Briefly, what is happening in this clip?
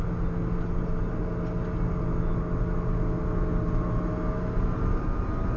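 JCB Fastrac 4220 tractor's six-cylinder diesel engine running steadily under load while it pushes a snow plough, over a dense low rumble.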